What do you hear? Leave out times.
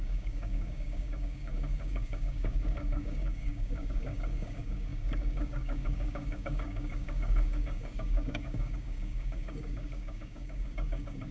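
Wind buffeting an action camera's microphone on a moving sailboat, over water rushing and splashing along the hull.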